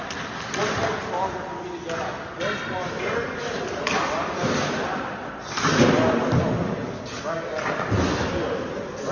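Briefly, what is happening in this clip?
Ice hockey goalie practice: repeated thuds and knocks from goalie pads, sticks and pucks against the ice, net and boards, mixed with voices.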